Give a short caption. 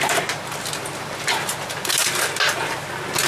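Rotted fir deck beam and planking being pried and pulled apart overhead with a screwdriver and by hand: irregular cracking, splintering and scraping of soft, rotten wood.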